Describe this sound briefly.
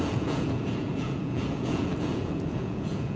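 New York City Subway 4 train running through a tunnel: a steady, loud rumble of wheels on rail with faint repeated clicks.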